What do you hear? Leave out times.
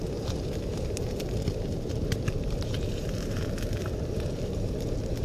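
Eggs frying in a pan on a portable gas-canister camp stove: a steady burner hiss with scattered crackles and pops of sizzling fat.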